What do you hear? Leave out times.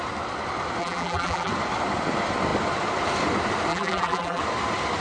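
CC206 diesel-electric locomotive passing close at slow speed, engine running and wheels rolling on the rails, growing louder as it comes alongside. A thin steady whine joins the rumble in the later part.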